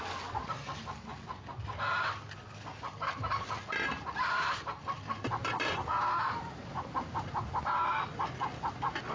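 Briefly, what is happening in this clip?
Chicken clucking.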